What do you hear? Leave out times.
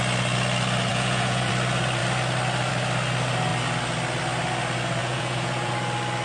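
Kubota tractor's diesel engine running steadily at a constant speed while pulling a tine cultivator through soil.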